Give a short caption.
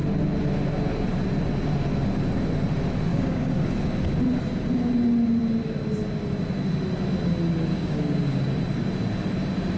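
Trolza-5275.03 Optima trolleybus underway: electric traction motor whine over steady running rumble.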